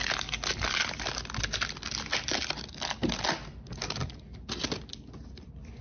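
Foil wrapper of a Pokémon TCG booster pack crinkling and being torn open, dense and crackly for about four seconds, then a few scattered crackles before it goes quiet.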